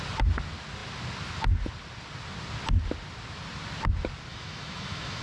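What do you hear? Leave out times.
Hatchet chopping into wood.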